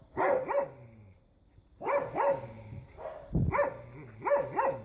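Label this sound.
dog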